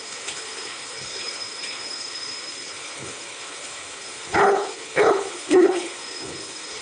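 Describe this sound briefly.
Basset hound barking at a running vacuum cleaner in quick runs of three to seven loud barks.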